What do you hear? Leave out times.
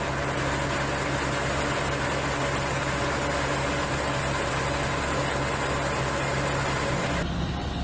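AGRAR-bag ex-bag grain-bag unloader running, its auger carrying grain up and into a trailer.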